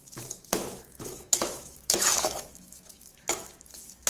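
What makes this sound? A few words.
spoon stirring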